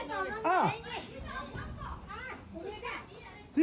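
Several people's voices talking and calling out, with some high-pitched voices; a loud falling call just before a second in and another loud call near the end.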